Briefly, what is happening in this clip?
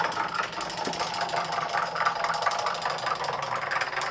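Ugears wooden mechanical tractor model running on its rubber-band motor: a fast, steady clatter of wooden gears meshing as it rolls.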